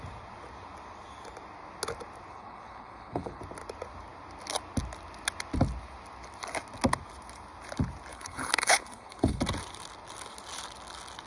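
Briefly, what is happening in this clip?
Peel-and-stick butyl flashing tape being handled and pressed down: irregular crackles, scrapes and dull thumps, about a dozen in all, spaced unevenly.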